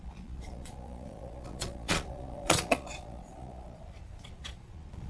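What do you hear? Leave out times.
VCR cassette housing, a sheet-metal and plastic loading carriage, being lifted off the tape mechanism: a series of faint clicks and light metal-and-plastic clatter.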